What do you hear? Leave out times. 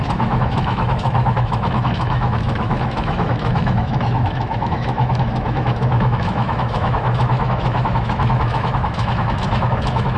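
1920-built Albert Barnes 4-4-2 miniature steam locomotive running along 15-inch gauge track: a steady, loud running rumble with fine clattering of wheels on rail.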